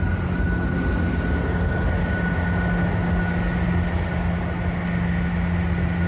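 Unseen Norfolk Southern freight train's diesel locomotives working up a grade, heard as a steady low drone. A thin, steady high squeal from wheel flanges on the curve rides above it.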